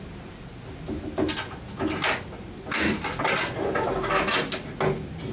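Metal clicks and clanks of a steel WCS Tube Trap being unset by hand: the safety, dog and strike bar are released and the strike bar is let up. One sharp metallic click comes about two and a half seconds in, followed by several lighter clicks and rattles.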